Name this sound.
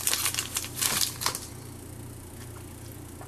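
card pack wrapper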